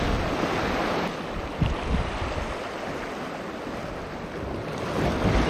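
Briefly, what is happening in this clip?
Sea waves washing over shoreline rocks, with wind buffeting the microphone.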